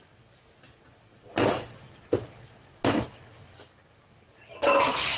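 A wooden spatula knocked three times against the rim of a ceramic cooking pot, sharp and loud, then about a second of rougher scraping clatter with a slight ring near the end.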